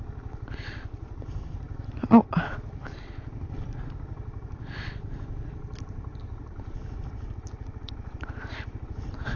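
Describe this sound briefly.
Suzuki Van Van 125's small single-cylinder four-stroke engine running steadily at low speed on a rough dirt track. A few brief sharp sounds sit over it.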